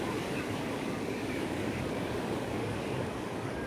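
Surf on a shallow sandy beach: small waves breaking and washing in, a steady rushing of foaming water.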